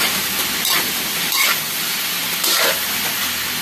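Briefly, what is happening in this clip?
Metal spatula scraping and stirring pork intestines in a metal wok as they sizzle over the burner, with about five separate scrapes against the pan over a steady frying hiss.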